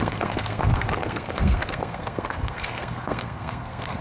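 Footsteps and bumps from a handheld camera being carried in the dark: a few heavy thumps in the first two seconds, then lighter, scattered clicks.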